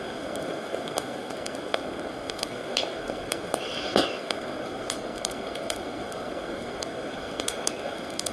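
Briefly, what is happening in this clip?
Wood campfire crackling: scattered, irregular sharp pops over a faint hiss.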